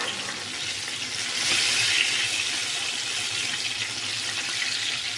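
Cubed eggplant deep-frying in hot oil in a pan: a steady sizzling hiss that grows louder about one and a half seconds in, as a wire mesh skimmer works through the pieces.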